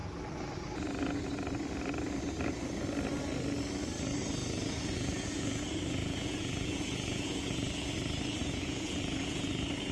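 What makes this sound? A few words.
steam locomotive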